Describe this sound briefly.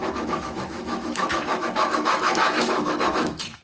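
Hands rubbing a rub-on transfer's plastic carrier sheet against a painted wooden surface, a steady scratchy rubbing that burnishes the design onto the wood.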